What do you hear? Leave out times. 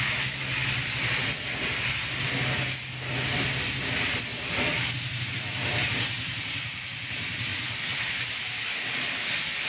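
Gravity-feed compressed-air spray gun hissing steadily as paint is sprayed onto a car bumper.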